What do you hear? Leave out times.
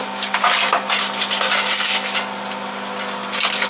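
Wooden spoon scraping and stirring in a stainless steel pot of melting sugar for caramel, in three bursts.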